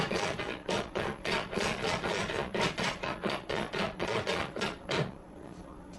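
Rapid, even clicking, about four or five clicks a second, as a part on top of a bushing resizing die set in a single-stage reloading press is turned by hand. The clicking stops about five seconds in.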